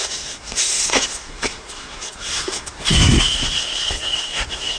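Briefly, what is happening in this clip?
A handheld phone microphone carried by someone walking, picking up scattered footsteps and handling knocks.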